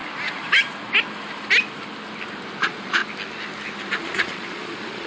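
Mallard ducks in a flock quacking: about seven short, scattered calls, the loudest two about a second and one and a half seconds in.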